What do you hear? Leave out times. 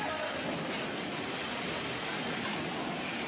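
Gabion hexagonal wire mesh weaving machine running: a loud, steady metallic clatter with an even rhythm.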